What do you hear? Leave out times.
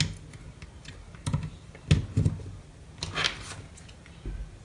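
Handling of a braided USB-to-Lightning charging cable on a wooden desk: several light clicks and knocks with brief rustles as the cable is picked up and pulled across the desk.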